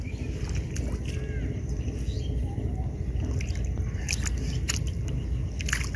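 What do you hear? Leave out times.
A boy's hands sloshing and splashing in shallow, muddy rice-paddy water.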